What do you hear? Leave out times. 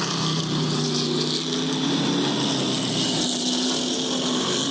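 Pack of Pro Truck race trucks' engines running at racing speed around a short paved oval. The engine note rises and falls in pitch again and again as the trucks accelerate and lift through the laps.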